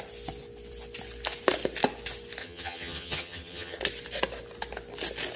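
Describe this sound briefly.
Packaging of a Maruchan Instant Lunch ramen cup being torn open and handled: paper and plastic wrapping tearing and crinkling in a scatter of small crackles.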